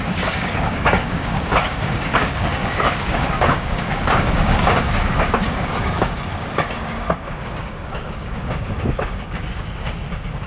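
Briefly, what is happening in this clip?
Goods train of covered wagons rolling past close by: a heavy rumble with wheels clacking over rail joints in a steady rhythm.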